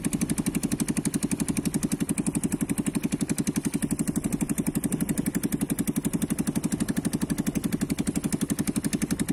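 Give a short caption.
Small inboard gasoline engine of a narrow motorized boat running steadily under way, with a fast, even beat.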